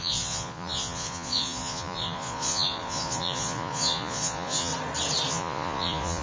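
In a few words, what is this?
straight razor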